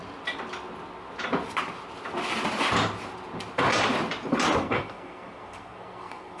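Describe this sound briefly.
A run of knocks, bangs and clatter, as of things being handled and moved around a snowmobile on its trailer.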